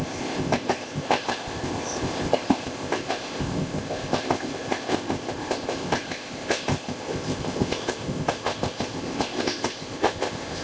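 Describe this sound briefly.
Express passenger train running at speed, heard from a window of the moving train: a steady loud rumble of wheels on rails, broken by frequent irregular clicks and knocks of the wheels over the track.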